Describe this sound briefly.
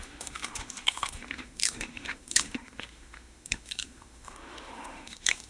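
Close-miked chewing and biting of chewy Korean rice cakes (tteok), with a dense run of small, irregular mouth clicks.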